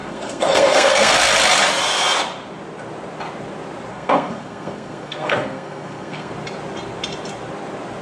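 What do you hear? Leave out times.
Cordless impact wrench run against a bolt on a truck frame.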